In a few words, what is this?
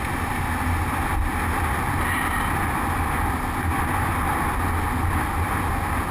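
wind noise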